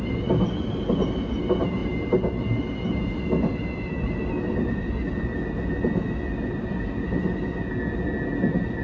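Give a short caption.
Tobu 10050 series electric commuter train running along the line, heard from inside the cab.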